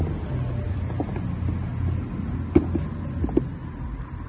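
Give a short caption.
Close-up hand-handling sounds: scattered sharp clicks and taps of small plastic and die-cast toys, with scraping and crumbling as a kinetic sand egg is broken open to free a die-cast toy car.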